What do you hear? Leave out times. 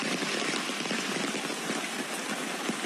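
Floodwater flowing fast across a floor and around furniture: a steady, loud rush of water.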